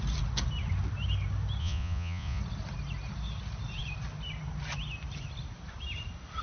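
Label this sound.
bird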